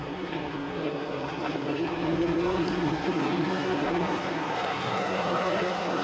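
Outboard-powered motorboat speeding past on the water, its engine a steady drone that grows louder toward the middle.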